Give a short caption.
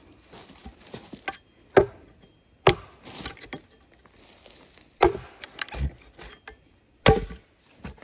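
Axe chopping wood.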